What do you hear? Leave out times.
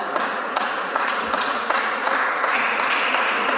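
Table tennis rally: the celluloid ball clicking in quick succession off the paddles and the table.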